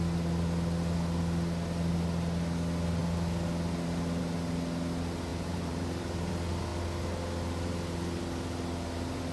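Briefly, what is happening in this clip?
Cessna 150's single piston engine and propeller droning steadily, heard from inside the cabin in flight.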